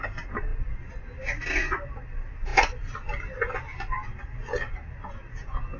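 Irregular small clicks and knocks from items being handled at a repair bench, one sharper knock about two and a half seconds in and a short rustle a little before it, over a low steady hum.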